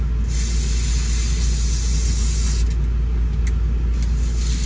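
Aerosol can of silicone spray hissing through its straw nozzle in two sprays: a long one of about two seconds starting about half a second in, and a shorter one near the end.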